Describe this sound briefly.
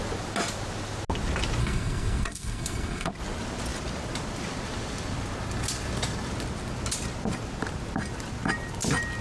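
A knife chopping garlic on a wooden chopping board.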